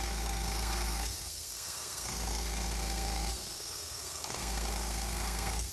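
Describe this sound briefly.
Airbrush spraying paint in repeated passes.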